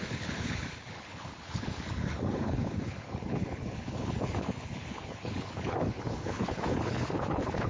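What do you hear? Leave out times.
Wind buffeting the microphone in irregular gusts, with brief lulls, over small waves breaking and washing up a sandy shore.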